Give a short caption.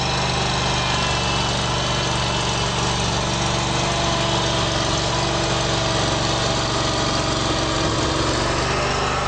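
Engine running at a steady speed.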